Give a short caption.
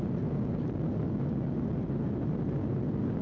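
Boeing 737-800 heard from inside the cabin on its takeoff roll.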